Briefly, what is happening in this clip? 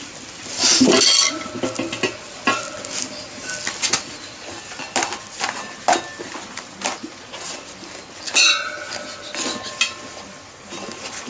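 Motorcycle inner tube being worked by hand into a tyre on a spoked wheel: rubber rubbing and shuffling, with scattered metallic clinks and knocks from the rim and a few louder clacks.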